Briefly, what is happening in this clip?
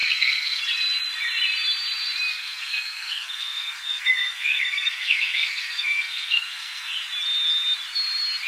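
Dawn chorus of many small birds singing at once: a dense, continuous tangle of short high chirps, trills and quick whistled glides over a faint even hiss.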